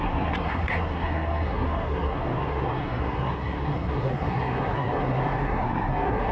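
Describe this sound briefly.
A car driving along a rough dirt road: steady engine and tyre rumble picked up by a camera mounted on the outside of the car.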